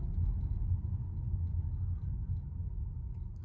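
Low road and tyre rumble inside a Tesla's cabin as the car slows down, fading gradually as the speed drops.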